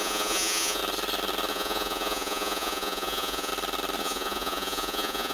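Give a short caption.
Small long-haired dog growling with its teeth bared.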